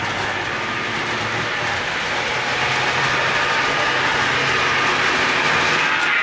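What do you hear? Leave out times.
Lionel Chessie EMD SD9 O-gauge model diesel and its freight cars running around a track loop.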